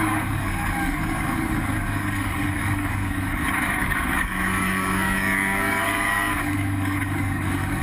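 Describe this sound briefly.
Race car's rotary engine (an IT7-class Mazda RX-7) running hard at high revs.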